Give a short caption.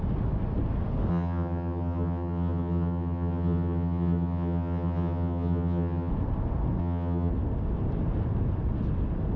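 Steady rumble of a car on the move: engine and tyre noise on the road, even and unbroken.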